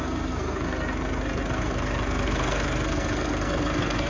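Mahindra Arjun Ultra-1 605 DI tractor's four-cylinder diesel engine running at a steady speed with an even beat.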